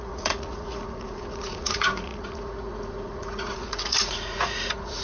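A few light plastic clicks and taps as a DIP IC socket's pins are worked into the holes of a circuit board, the sharpest about three and a half seconds in, over a steady low hum.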